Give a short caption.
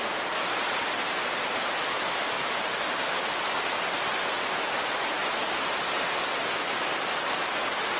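Waterfall rushing steadily, an even hiss of falling water with no breaks or changes.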